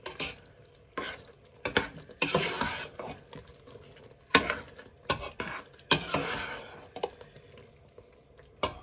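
Metal spoon stirring thick cooked apple pie filling in a cooking pot, with irregular scrapes and clinks of the spoon against the pot and wet swishing of the apple chunks.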